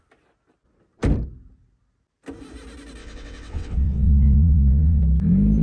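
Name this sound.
car engine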